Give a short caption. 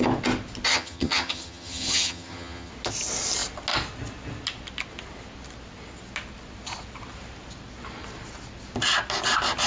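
Rubbing and scraping with scattered clicks and knocks.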